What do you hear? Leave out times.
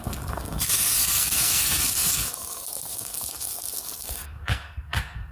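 Food sizzling in a hot pan, a loud hiss that stops and starts again.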